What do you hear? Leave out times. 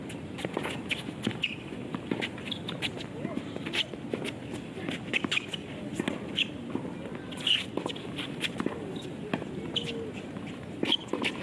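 Tennis rally on a hard court.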